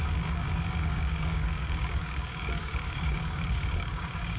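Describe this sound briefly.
Wind rushing over a GoPro's microphone on a moving bicycle: a steady, loud low rumble that goes on without a break.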